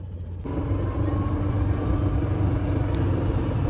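Golf cart driving along: a steady low rumble of the cart's running gear. It comes in after a short quiet gap at the start.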